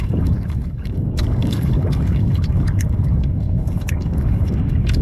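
Steady low rumble of wind and water around a small drifting outrigger canoe, with scattered small clicks and scrapes from hands handling fishing gear.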